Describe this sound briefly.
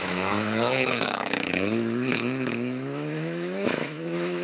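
Renault Clio Rally4 rally car driven hard on a stage.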